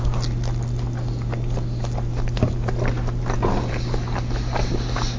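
Close-miked chewing of a bagel with lox and cream cheese: a run of small wet mouth clicks and smacks, over a steady low hum.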